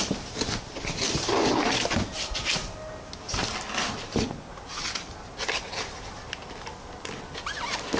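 Foam packing sheets scraping and rubbing against a cardboard box as they are lifted out, with scattered rustles and light knocks; the loudest scrape comes about one and a half seconds in, followed by a sharp click.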